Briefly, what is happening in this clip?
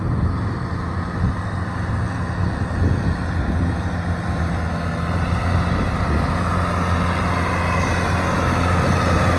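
Kubota M6040 tractor's four-cylinder diesel engine running steadily under load as it works a muddy rice paddy.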